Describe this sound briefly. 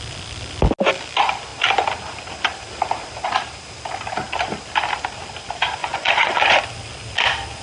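Plastic clicks, taps and knocks from hands handling a Power Rangers Power Morpher toy.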